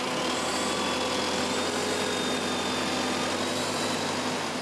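Reform Metrac H7 X mountain tractor's diesel engine running steadily as the tractor drives, an even hum with a faint high whine above it.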